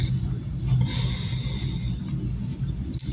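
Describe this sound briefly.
A low steady hum heard inside a car, with a few sharp clicks.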